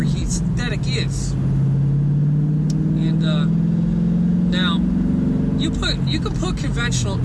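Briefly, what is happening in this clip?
Car engine heard from inside the cabin while driving.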